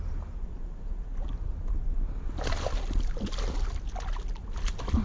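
Water sloshing and trickling over a steady low rumble. About halfway through it gets busier and splashier, with many small crackling clicks.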